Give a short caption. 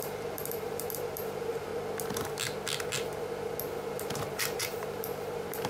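Computer keyboard typing: scattered single keystrokes.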